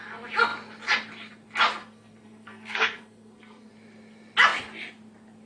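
Dog barking: about six short, sharp barks at uneven intervals.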